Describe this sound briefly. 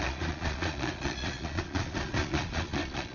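Freight cars of a mixed freight train rolling past, their steel wheels clicking over the rail joints in a rapid, even clickety-clack, with a few brief lulls.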